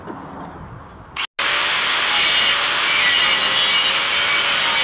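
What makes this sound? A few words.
power tools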